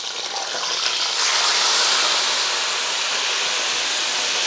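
Raw bone-in chicken pieces going into hot oil in a karahi and frying over high flame. The sizzle builds over the first second and a half as the pieces go in, then holds loud and steady.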